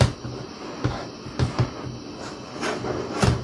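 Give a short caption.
Irregular light clicks and knocks of a large hollow plastic Iron Man action figure being handled, its arms and legs moved and the figure shifted about in the hands.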